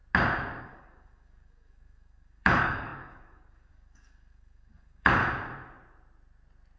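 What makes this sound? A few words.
hammer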